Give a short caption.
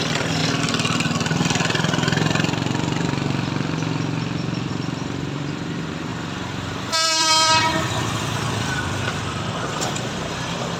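Horn of an approaching electric commuter train.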